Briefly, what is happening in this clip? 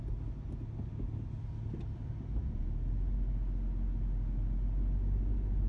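Car cabin noise from a Renault Twingo.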